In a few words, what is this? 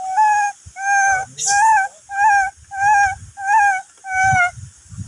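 monkey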